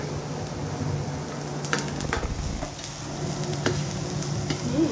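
Chopped onion and garlic sizzling in hot oil in a non-stick frying pan, browning as they are stirred. A plastic spatula scrapes and clicks against the pan a few times.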